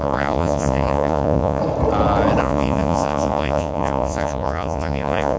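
Skateboard wheels rolling over street pavement: a steady rumble with frequent small clicks over cracks and joints.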